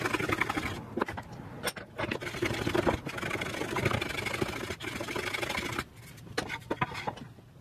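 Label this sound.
hand plane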